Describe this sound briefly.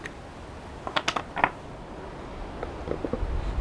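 Small clicks and taps of a spice jar, its plastic lid and a measuring spoon being handled while garlic powder is spooned into a bowl.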